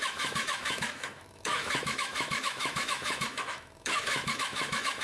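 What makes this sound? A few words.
motorcycle starter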